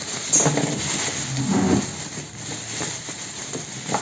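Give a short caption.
A clear plastic bag crinkling and rustling, and taped packets being handled by gloved hands, with scattered knocks on a tabletop.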